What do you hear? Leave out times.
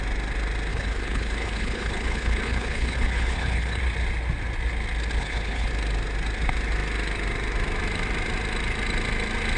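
Go-kart engine running as the kart is driven around the track, heard from a camera mounted on the kart, with a steady low rumble beneath.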